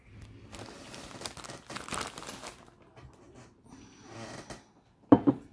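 Plastic poly mailer envelope crinkling as it is handled and opened, in two stretches of rustling. A brief louder sound near the end.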